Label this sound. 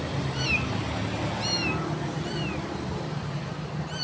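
kitten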